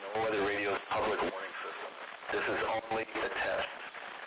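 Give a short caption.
A weather radio broadcast: a voice reading a forecast, heard through a radio receiver with a noisy hiss between phrases.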